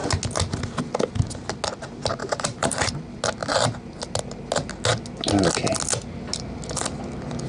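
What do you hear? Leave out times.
Utility knife blade slicing and scraping along the tape seal of a cardboard card box, an uneven run of short scratches and ticks.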